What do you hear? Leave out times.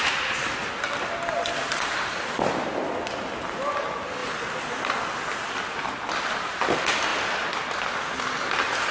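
Ice hockey in play: sharp, irregular clacks of sticks striking the puck and the puck hitting the boards, about eight in all, over the steady hiss of skates on the ice and players' shouts.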